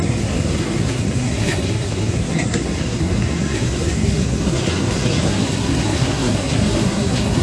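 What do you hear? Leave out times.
Steady rumble of busy street traffic, mostly motorbikes passing.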